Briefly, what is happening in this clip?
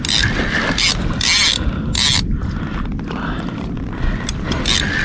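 Saltwater spinning reel being cranked in short, irregular bursts, its gears and line roller whirring and clicking, over a low rumble of wind on the microphone.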